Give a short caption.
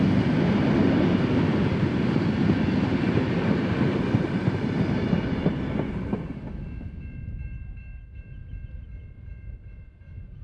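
Passenger carriages of a steam-hauled train rolling past close by: a loud, steady rumble and clatter of steel wheels on the rails.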